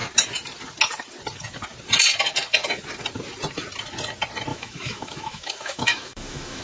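Scattered sharp metal clicks and taps as a hex tool works a bolt on a steel motorcycle pannier rack's bumper bar, loudest about two seconds in.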